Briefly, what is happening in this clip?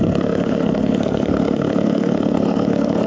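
Engine of a giant-scale radio-controlled aerobatic plane idling steadily on the ground, its propeller turning while the plane is held by the tail.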